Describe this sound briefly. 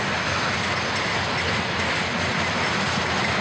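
Loaded or empty coal hopper cars of a freight train rolling past, a steady rumble of wheels on rail.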